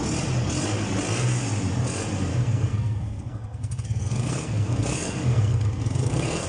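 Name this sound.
motorcycle engine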